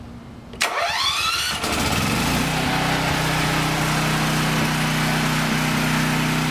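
Briggs & Stratton 15-horsepower engine on an 8000-watt portable generator starting on gasoline about half a second in. It rises quickly in pitch, then settles into a steady, even run with no load on it yet.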